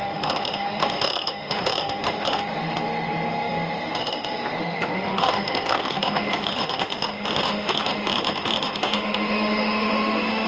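Electric hand mixer running with its two beaters whipping cream in a glass bowl, with scattered clicks and rattles. The motor's pitch steps up about four and a half seconds in as it speeds up.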